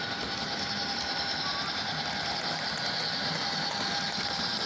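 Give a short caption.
Model diesel locomotive in NSWGR livery running along the layout, its motor and gears whining with wheels ticking on the rails, growing louder as it approaches.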